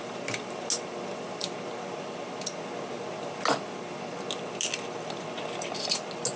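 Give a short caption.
Snow crab legs being cracked and picked apart by hand: scattered sharp shell cracks and clicks at irregular intervals.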